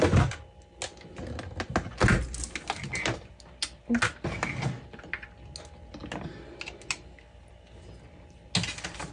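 Knocks, clicks and thunks of a mini freezer's door being opened and a plastic bowl and metal spoon being handled, in scattered sharp strokes; the loudest knock comes about two seconds in.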